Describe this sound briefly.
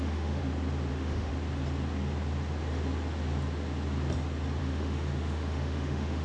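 Steady low mechanical hum of running shop machinery.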